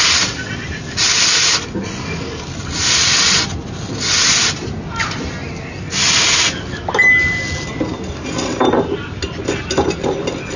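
Hot forged steel axe head quenched in a water trough: short bursts of hissing, each about a second or less, as it is dipped in and out five times in the first half, then a few light metal clinks and one more hiss near the end.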